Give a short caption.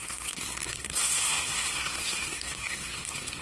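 Eggs frying in a small black steel frying pan over an open fire.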